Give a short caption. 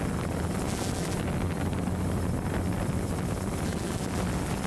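Quadcopter drone's motors and propellers humming steadily, heard close up from the camera it carries.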